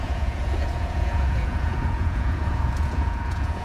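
Steady low rumble of road and wind noise inside a car driving at highway speed.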